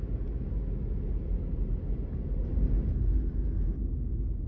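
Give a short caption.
Toyota Land Cruiser Troop Carrier driving on a tar road, heard from inside the cab: a steady engine and road rumble.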